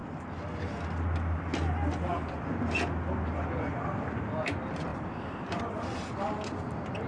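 Low engine hum and road noise of a passing vehicle, strongest in the first half, with a few light metal clicks as the globe base of a Dietz Acme Inspector kerosene lantern is hooked into place.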